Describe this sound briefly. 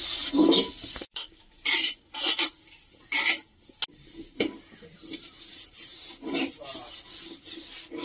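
Metal cooking pots being scrubbed by hand with a scouring pad: rasping strokes that come in uneven bursts.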